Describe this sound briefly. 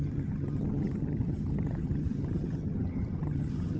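Tabby kitten purring steadily as it sleeps, a low continuous purr.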